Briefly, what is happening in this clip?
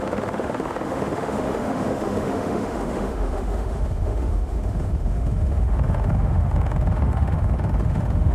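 Helicopter engine and rotor noise: a steady drone with a heavy low rumble that swells and eases a few times.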